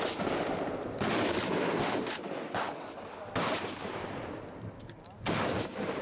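Gunfire at an open-air range: several loud shots, a second or two apart, with lighter cracks in between. Each shot echoes and fades out slowly.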